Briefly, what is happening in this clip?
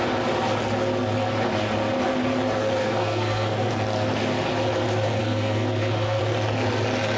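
Handheld thermal fogging machine running with a steady, unbroken drone.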